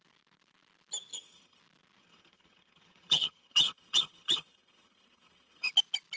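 Bald eagle calling: a pair of short high notes, then four loud, piercing notes about a third of a second apart, then a quick falling run of about seven shorter chattering notes.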